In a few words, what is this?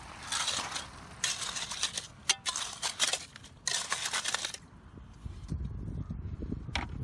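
clam rake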